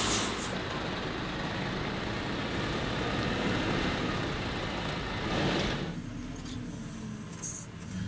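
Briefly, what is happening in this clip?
Farm tractor and machinery running, a loud dense mechanical noise over a steady low engine hum.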